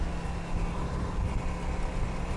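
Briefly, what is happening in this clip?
Motorcycle engine running at a steady cruising speed, with strong wind buffeting the microphone.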